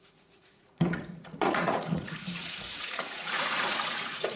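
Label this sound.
water tap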